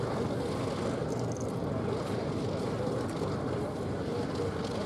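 Piston engines of vintage WWII fighter aircraft running on the ground: a steady, rough, continuous engine drone.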